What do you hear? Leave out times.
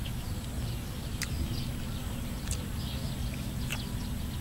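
Close-up eating sounds: chewing and wet lip smacks, heard as sharp clicks at irregular intervals over a steady low rumble.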